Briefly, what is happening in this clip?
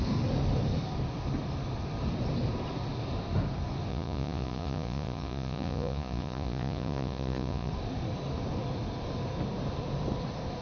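Cat hydraulic excavator's diesel engine running steadily under load while it works the bucket along an earth slope.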